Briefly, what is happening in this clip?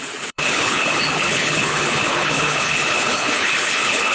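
XW6332 universal milling machine running with its spindle and automatic quill feed engaged: a steady mechanical whir from the head's gearing with a high, even whine.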